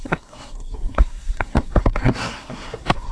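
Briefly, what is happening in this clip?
Stylus tapping and scraping on a tablet screen while handwriting numbers: a run of sharp, irregular clicks.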